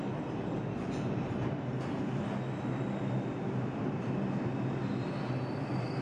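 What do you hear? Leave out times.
New York City Subway R142 train moving along the platform track, a steady loud rumble of wheels on rail and running gear.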